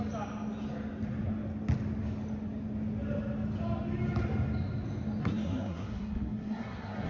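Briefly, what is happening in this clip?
A basketball bouncing now and then on a hardwood gym floor, sharp echoing thuds in a large hall, over indistinct players' voices and a steady low hum.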